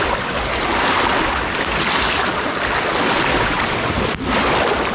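Floodwater rushing and churning over a road in a steady, dense rush, with a brief break about four seconds in.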